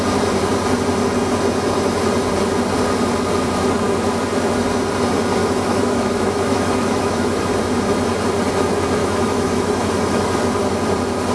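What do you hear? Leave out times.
Diamond DA40NG's Austro AE300 turbo-diesel engine and propeller droning steadily in flight, heard from inside the cockpit.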